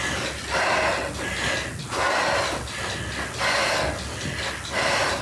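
A woman breathing hard from exercise: faint, breathy exhales about every second and a half as she does side-to-side heel-reach crunches on the mat.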